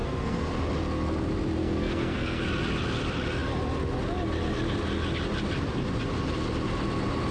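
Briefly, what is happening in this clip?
Racing kart engine running hard through a lap, its pitch rising and falling as it accelerates out of corners and slows into them. It is loud throughout, with a few short bursts of higher hiss.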